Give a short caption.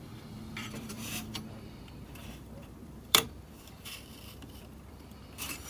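A metal IF transformer can on a valve radio chassis being gripped and worked by hand to get it off: irregular rubbing and scraping of metal with scattered clicks and knocks.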